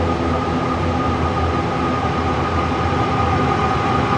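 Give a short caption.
A steady rumbling drone with several held tones, train-like.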